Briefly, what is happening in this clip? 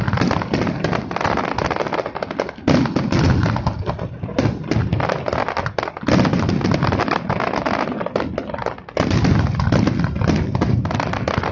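Aerial fireworks display: shells bursting in quick succession, their bangs overlapping with crackling into a nearly continuous barrage, broken by a few brief lulls.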